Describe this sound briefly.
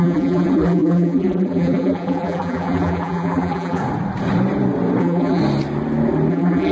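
Street traffic: cars going by on a town street.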